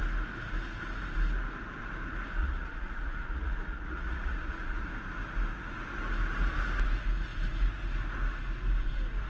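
A motorbike running steadily at road speed, its engine and road noise mixed with wind rumble on the microphone.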